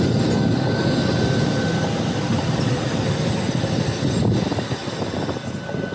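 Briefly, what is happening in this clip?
Class 37 diesel locomotive with its English Electric V12 engine passing close by.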